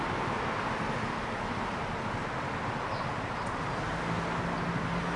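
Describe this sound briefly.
Steady road traffic noise from passing cars, a continuous rush that swells and eases slowly.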